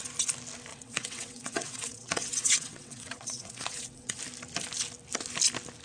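A spoon stirring grated cabbage with mayonnaise in a plastic bowl: irregular wet squishing and scraping, with short clicks of the spoon against the bowl, over a faint steady hum.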